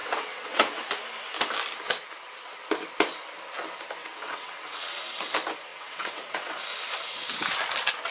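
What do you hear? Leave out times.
Rice poured from its plastic sack into a clear plastic storage box, with plastic crackling and a string of sharp clicks and knocks.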